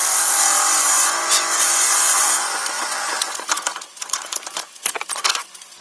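Turncrafter Commander mini wood lathe running with a drill bit in the spinning spindle blank, then winding down to a stop after it is switched off. A few light clicks and knocks follow as the tailstock is backed off.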